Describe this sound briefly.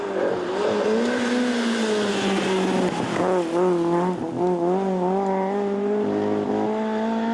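Rally car engines driven hard on a tarmac stage, climbing in pitch through each gear and dropping back at the shifts and corners, as several cars pass in turn.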